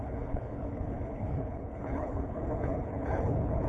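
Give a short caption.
Wind rushing over a handlebar-mounted action camera's microphone and the rolling noise of a BMX bike's tyres on a concrete sidewalk, with road traffic alongside.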